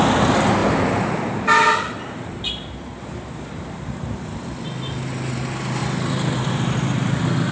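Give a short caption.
Road traffic going by.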